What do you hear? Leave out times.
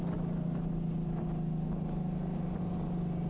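Cabin sound of a 2013 Mustang GT's 5.0-litre V8 under full throttle from a standing start.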